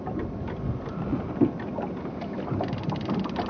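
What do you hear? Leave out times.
Noise aboard a small fishing boat on open water: wind and water on the microphone, with scattered clicks and a few louder knocks.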